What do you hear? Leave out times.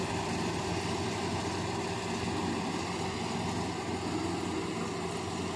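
Rice combine harvester's diesel engine running steadily as it cuts paddy.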